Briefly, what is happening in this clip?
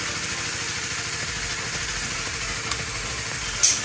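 Honda RS150's single-cylinder DOHC engine idling steadily, running with a newly fitted manual cam chain tensioner meant to cure the rattle of the stock automatic tensioner.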